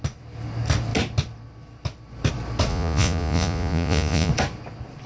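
A series of sharp taps or knocks, scattered at first and then falling into a fairly even beat of about three a second through the middle, over a low steady hum.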